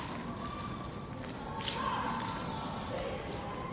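Drill rifles being handled by an armed color guard: a light click just after the start and a louder sharp clack about one and a half seconds in, with a short echo after it.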